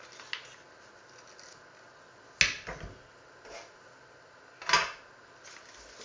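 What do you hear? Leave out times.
Kitchen clatter: scattered small clicks and taps.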